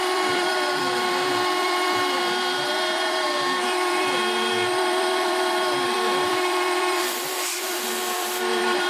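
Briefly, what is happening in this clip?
The spindle of a 3Drag 3D printer converted into a light CNC runs with a steady high whine as its bit engraves the copper of a printed circuit board. Under it, the stepper motors' pitch rises and falls in short repeated arcs as the head moves along the traces.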